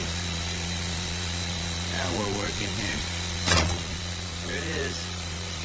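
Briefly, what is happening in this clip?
Steady low hum of running machinery with a thin constant high whine, broken by a few sharp metallic knocks from work on the pump housing.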